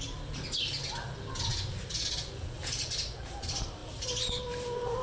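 Birds chirping: a series of short, high chirps about every half second, with one held, steady-pitched call lasting about a second near the end.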